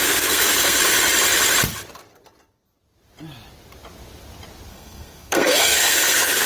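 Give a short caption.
Electric starter cranking an 18 hp Kohler mower engine primed with starter fluid.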